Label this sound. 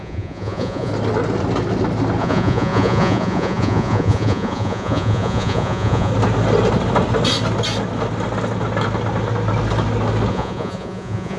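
excavator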